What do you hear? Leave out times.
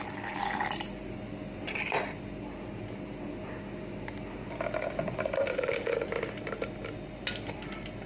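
Water and coconut milk poured and splashing in steel kitchen vessels: water going into a mixer jar, ground coconut slurry running through a plastic strainer, and the milk ladled.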